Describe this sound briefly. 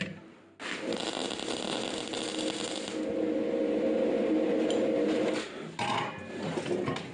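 Metal handling of a caulking-gun-style clamp mechanism, ribbed steel rod and steel tube: scattered clicks and clinks.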